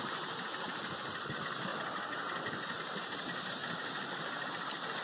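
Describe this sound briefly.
A 5-inch gauge C2 Atlantic live-steam model locomotive hissing steadily with escaping steam as it runs.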